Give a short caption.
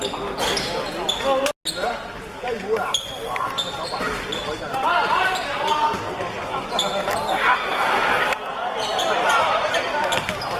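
Basketball game in a sports hall: a ball bouncing on the hardwood floor, sneakers squeaking and players shouting.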